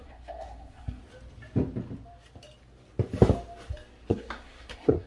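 Knocks and light scrapes of an MDF panel being shifted and set down against the floor and the boxing-in, five or so separate knocks with the loudest about three and a half seconds in.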